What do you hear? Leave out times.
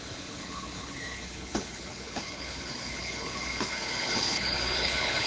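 Hull Trains Class 802 bi-mode train pulling out slowly on its underfloor diesel engines: a steady low engine rumble, with about five sharp clicks as its wheels cross rail joints.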